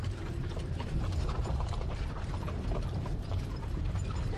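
Mule-drawn covered wagon rolling along a dirt road: hooves clip-clopping over a steady low rumble of the wheels, with many small clicks and rattles from the wagon and harness.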